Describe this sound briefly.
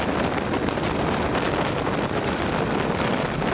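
Motorcycle ridden at speed, its engine running under heavy wind noise on a bike-mounted camera's microphone.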